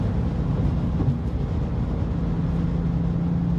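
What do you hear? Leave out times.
Porsche 911 (996) flat-six engine and road and wind noise heard from inside the car at cruising speed.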